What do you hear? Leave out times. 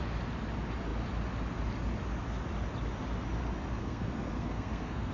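Wind buffeting the microphone over a steady rumble of passing ships' engines and water.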